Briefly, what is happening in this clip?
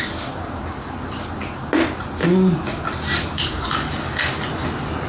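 A person eating with their fingers and chewing with the mouth open: scattered small wet clicks and lip smacks.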